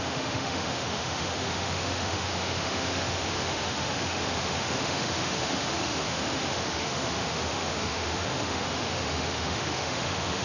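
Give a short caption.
Steady, even rushing noise of the forest outdoors, unchanging throughout, with no distinct events.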